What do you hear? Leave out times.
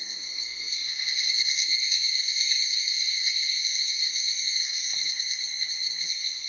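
Higurashi (evening cicada) calling up close, a loud high, hissy trill.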